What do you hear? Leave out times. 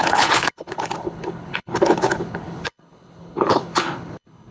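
A run of household handling sounds: clicks, knocks and rustling as items are picked up, moved and set down, in several separate bursts.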